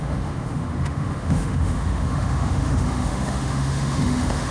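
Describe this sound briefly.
Inside a moving car: steady low rumble of engine and tyres on rough, partly cobbled road.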